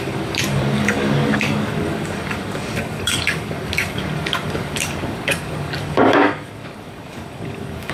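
Chopsticks clicking and scraping against a small ceramic rice bowl during eating, with one louder clatter about two thirds of the way in.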